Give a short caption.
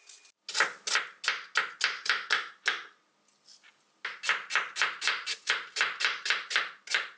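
Kitchen knife cutting a crisp apple into pieces on a wooden cutting board.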